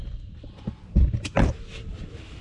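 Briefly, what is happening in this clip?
Irregular clunks, knocks and rattles of someone handling parts and moving about on a combine's metal body.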